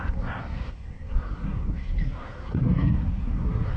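A single sharp, distant bang about three-quarters of the way through, from a farm's bird-scare 'boomer' going off, over low background noise.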